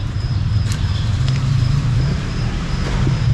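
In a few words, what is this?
cricket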